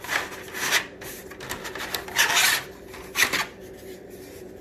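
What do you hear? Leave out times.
Thin plastic turbine scoop and end-plate pieces being handled and fitted together by hand.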